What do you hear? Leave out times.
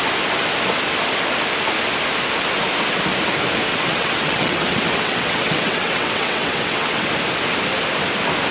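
Steady rain storm: rain falling in an even, unbroken hiss.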